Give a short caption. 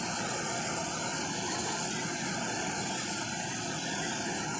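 Handheld gas torch burning with a steady rushing hiss, its flame played over a painted steel tube to heat and loosen the old paint.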